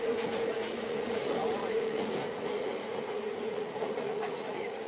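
Interior running noise of a Kobe Electric Railway 5000 series electric train with Mitsubishi GTO inverter drive: a steady humming tone over the rumble and clatter of the wheels on the track.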